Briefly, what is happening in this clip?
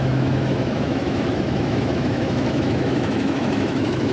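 Kubota combine harvester's diesel engine running with a steady hum.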